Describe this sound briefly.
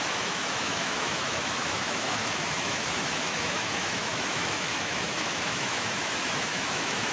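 Heavy rain and floodwater rushing along a street, a steady hiss of water throughout.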